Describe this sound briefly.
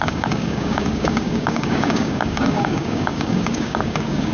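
Nestling bird being hand-fed an insect.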